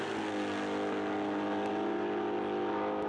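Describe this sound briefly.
Two drag-racing cars at full throttle running down the quarter mile, a steady high engine drone.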